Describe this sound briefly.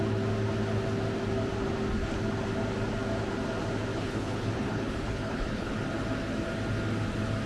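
Steady machinery hum made of several steady tones, the low one strongest.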